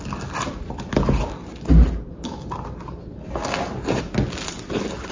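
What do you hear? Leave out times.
Pink slime being dug into, pulled and stretched out of its plastic tub by hand, giving irregular small crackles and pops, with a few louder pops.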